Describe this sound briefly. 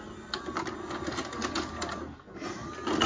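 White-Westinghouse WVCP-8000 VHS player ejecting a cassette. The STOP/EJECT button clicks.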